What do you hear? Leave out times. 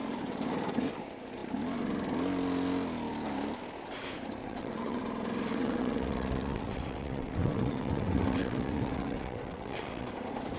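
Dirt bike engine running at low speed, its revs rising and falling as it is ridden slowly over rough lava rock.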